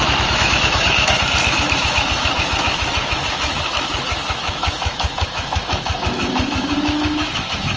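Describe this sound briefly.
Single-cylinder diesel engine of a công nông two-wheel tractor chugging steadily while it pulls a trailer loaded with logs.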